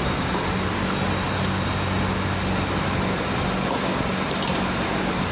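Steady workshop background noise with a low hum, and a few light clicks from small pump parts being handled, around three and a half and four and a half seconds in.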